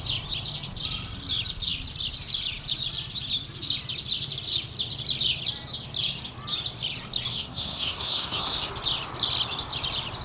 Soundscapes > Nature
sparrow bush in Tunisia coutryside
Sparrows in a bush in Tunisian Countryside.
sparrow, Tunisie, school, birds, countryside, Tunisia, El-Kef, school-yard, field-recording